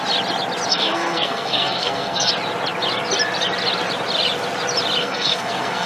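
Many small birds chirping: a dense chorus of short, quick, high chirps overlapping one another, over a low steady background hum.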